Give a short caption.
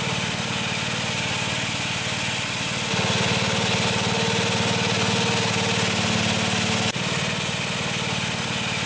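Small petrol engine of a Westermann ride-on cleaning machine running steadily at working speed.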